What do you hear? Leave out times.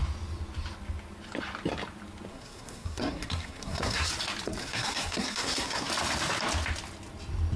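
Hammer blows on a crumbling cave ceiling, knocking loose plaster and rock that falls as rubble, in an irregular run of strikes with stretches of rattling debris. The loose material is being chipped away to get back to solid rock.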